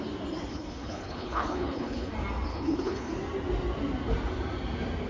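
Railway station platform ambience: a steady low rumble from trains, with echoing background noise under the station roof.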